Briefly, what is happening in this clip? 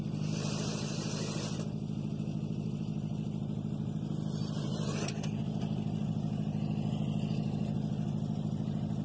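The borewell rig truck's engine runs steadily, powering the rig that hauls the pipe column and cable out of the borewell.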